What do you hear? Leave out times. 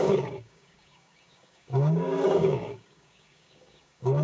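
Male lion roaring.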